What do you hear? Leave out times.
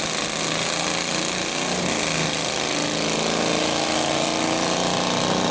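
Small engines of modified racing lawn tractors running hard at full throttle.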